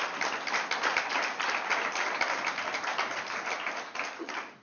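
Studio audience applauding with many hands, dying away near the end.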